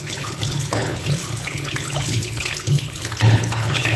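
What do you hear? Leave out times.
Tap water running into a sink, splashing over plastic washing-machine lint filters being rinsed by hand under the stream.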